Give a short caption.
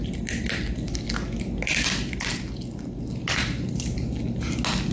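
A Chihuahua chewing and crunching a chicken bone: irregular sharp cracks.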